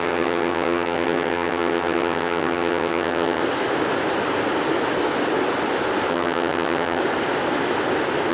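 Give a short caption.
Water rushing steadily over a dam spillway, an even, unbroken whitewater rush.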